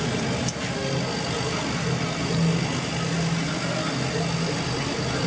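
HT-1390 CO2 laser cutting machine running while it cuts plastic protective film: a steady low machine hum.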